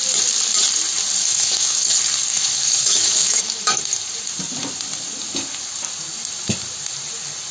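Sliced onions sizzling in hot oil in a steel wok, with a metal spatula scraping and clicking against the pan as they are stirred. The sizzle drops noticeably about three and a half seconds in.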